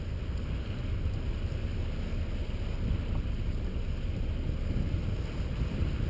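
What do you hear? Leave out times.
Steady low rumble of a motor cruiser's engines as the boat moves slowly ahead.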